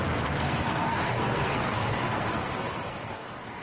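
Steady background noise like running water or wind, fading out gradually, with a single click near the end.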